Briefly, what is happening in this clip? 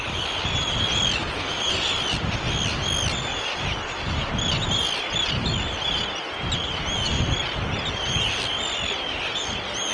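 Colony of Arctic terns calling, many harsh, overlapping calls at once in a continuous chorus.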